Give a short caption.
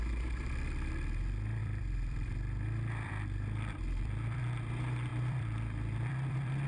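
Quad ATV engine running close and loud on a dirt trail.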